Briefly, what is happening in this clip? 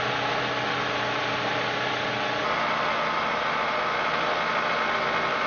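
2003 Toyota Camry's 2.4-litre four-cylinder (2AZ-FE) engine idling with a pretty loud mechanical noise.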